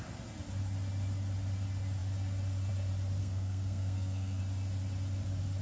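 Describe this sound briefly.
Combine harvester engine running steadily while the machine harvests corn, with a constant low hum under the rush of threshing.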